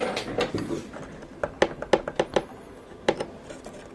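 Small hand tools clicking and tapping against the plastic and metal parts inside an opened iMac as its cooling fan is worked loose: a string of light, irregular clicks.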